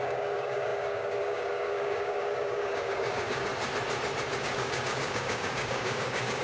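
Ex-Canadian National 0-6-0 steam locomotive #7470 at speed: its steam whistle chord sounds and fades away about three seconds in. Then the engine's rapid, rhythmic exhaust chuffing takes over and grows louder as the locomotive approaches.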